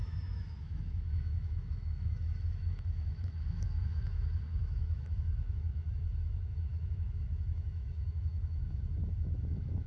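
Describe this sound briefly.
EMD SD40-2 diesel-electric locomotive's turbocharged 16-cylinder engine working under load.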